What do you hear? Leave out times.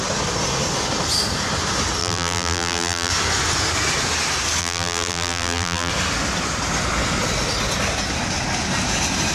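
Freight train passing at close range: tank cars, a centerbeam flatcar and hopper cars rolling by, a steady rumble of steel wheels on rail with scattered clicks as the wheels cross rail joints.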